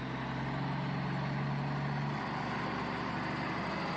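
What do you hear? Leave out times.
Heavy truck engine running steadily.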